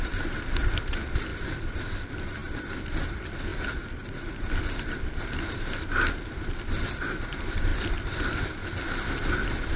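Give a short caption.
Mountain bike ridden fast downhill on a dirt and gravel track: tyres crunching on the ground and the bike rattling over bumps, with a steady rushing noise.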